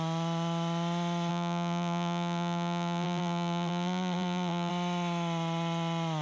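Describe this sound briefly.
Gas chainsaw at full throttle cutting through a pine trunk. Its pitch sags briefly under load a few times as the chain bites.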